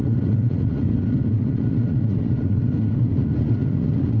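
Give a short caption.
Cabin drone of an ATR42-600's twin Pratt & Whitney PW127 turboprop engines and propellers during the climb just after takeoff: a loud, steady, low hum.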